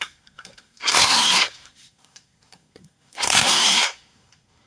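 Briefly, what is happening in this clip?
Cordless power driver spinning out the bolts of a Honda Supra X 125's right-hand engine cover.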